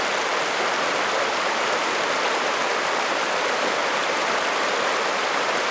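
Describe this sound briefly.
Shallow mountain creek rushing over a rocky bed: a steady, unbroken rush of water.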